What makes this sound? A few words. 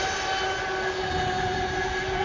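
RC boat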